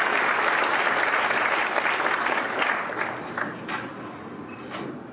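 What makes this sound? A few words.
applause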